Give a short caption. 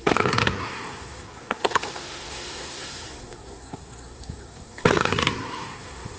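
Boom Wow 'Feast of Fishes' 500 gram fireworks cake firing.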